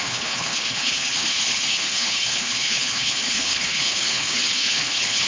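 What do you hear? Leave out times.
Steady hiss and rumble of running factory machinery, even and unbroken throughout.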